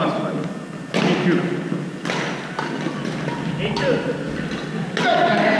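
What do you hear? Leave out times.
Badminton rally in a large gym: a string of short, sharp clicks of rackets striking the shuttlecock, some from neighbouring courts, over a background of voices.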